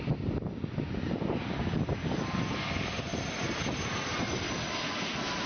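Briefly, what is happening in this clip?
Airbus A330 passing low overhead on final approach: jet engine noise builds to a loud peak with a whine that slowly falls in pitch.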